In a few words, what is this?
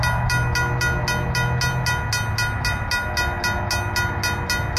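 crossing bell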